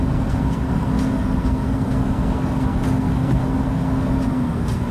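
Road noise of a moving car heard from inside the cabin: a steady low rumble of engine and tyres with a steady drone that drops slightly in pitch near the end.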